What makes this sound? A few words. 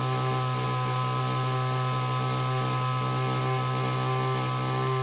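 brush cutter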